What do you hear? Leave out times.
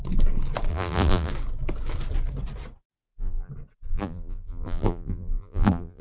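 Plastic wrapping crinkling and tearing as a sealed box of trading cards is opened.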